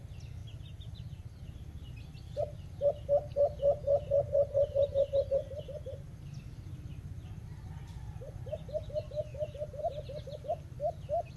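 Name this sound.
dove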